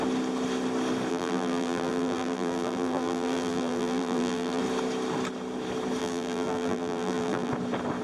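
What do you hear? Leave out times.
A small fishing boat's outboard motor running at a steady cruising speed, a constant hum, with water splashing against the hull and wind on the microphone.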